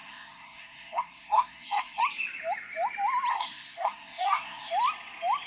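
Forest ambience: short rising whistled calls, about two a second, starting about half a second in, with one longer wavering call in the middle, over a steady high insect drone.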